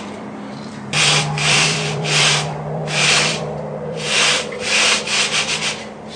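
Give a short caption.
Workshop handling noises: rubbing and scraping with many scattered clicks and knocks.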